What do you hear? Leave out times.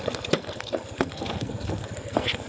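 Small motorcycle engine running as it rides over a bumpy dirt track, with a steady low engine pulse and irregular knocks and rattles from the rough ground.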